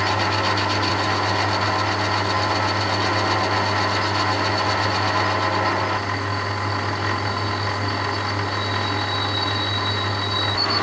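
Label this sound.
lathe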